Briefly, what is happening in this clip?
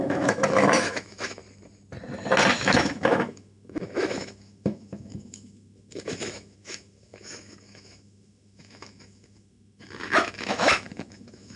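A fabric gear organizer pouch being handled: a string of short ripping and rustling sounds.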